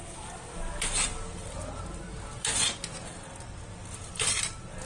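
Kitchen knife clicking against a steel plate while soaked soya chunks are cut in half: three short clicks about a second and a half apart.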